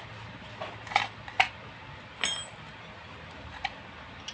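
Light metal-on-metal clinks of a small steel open-end wrench against the steel cylinder studs of a motorcycle crankcase, a handful of separate taps, one about halfway ringing briefly.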